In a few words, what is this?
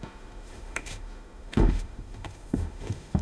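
gimbal handling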